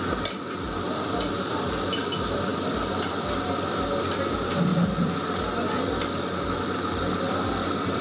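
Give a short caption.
Clatter at a street-food stall: scattered clinks and knocks of metal utensils and dishes over a steady background hubbub.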